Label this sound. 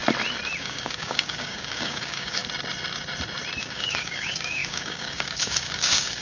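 pouring soil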